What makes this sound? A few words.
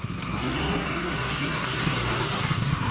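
engine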